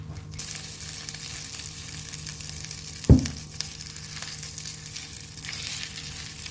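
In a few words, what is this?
frying food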